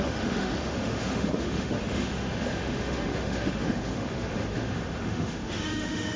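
A moving vehicle: a steady rumble with rattling road noise, and a brief high steady tone about six seconds in.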